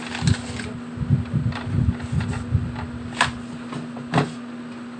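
Makeup containers and small items being handled and set down on a desk: a run of light knocks and clicks, with two sharper clicks in the second half, over a steady low hum.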